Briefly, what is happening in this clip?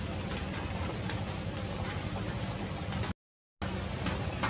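Steady outdoor background noise with a low rumble and many faint scattered ticks.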